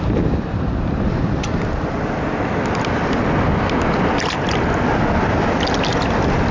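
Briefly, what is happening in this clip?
Wind buffeting the microphone over small waves lapping against a rocky shoreline, with a few short clicks scattered through.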